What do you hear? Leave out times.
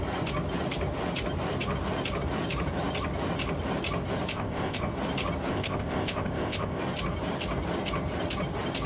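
Automatic wire-processing machine running.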